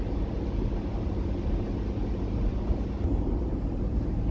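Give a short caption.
Cabin noise inside a moving Class 144 Pacer diesel railbus: the steady drone of its underfloor diesel engine over the rumble of the wheels on the track.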